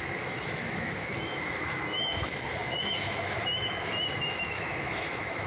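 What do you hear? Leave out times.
Foil-backed origami paper rustling and crinkling softly as hands crease, smooth and turn the sheet over.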